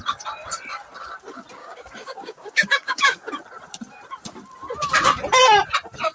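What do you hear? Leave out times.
A flock of chickens clucking and squawking as roosters are caught by hand.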